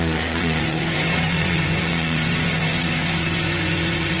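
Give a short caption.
Bench-top table saw running and ripping a length of wood, a steady high whine over the cutting.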